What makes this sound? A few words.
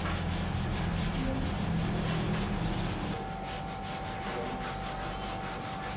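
knife sharpener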